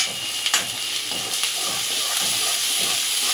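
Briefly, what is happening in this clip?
Chopped onion, capsicum and ginger-garlic paste sizzling as they sauté in a metal kadhai, stirred and scraped with a steel ladle.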